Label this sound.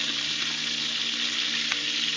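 deep frying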